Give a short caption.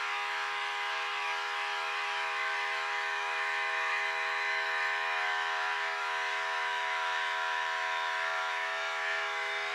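Children's electric toothbrush vibration motor buzzing loudly in the aluminium foil takeaway tray it is glued into, a steady pitched buzz with many overtones.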